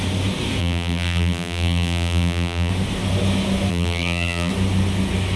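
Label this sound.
cat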